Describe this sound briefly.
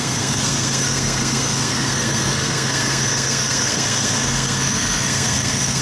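Hurco VMX42T vertical machining center running: a steady hum under a high, constant whine.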